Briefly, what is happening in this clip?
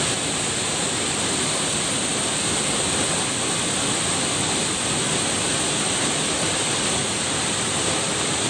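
Waterfall in heavy, muddy flow crashing into its pool.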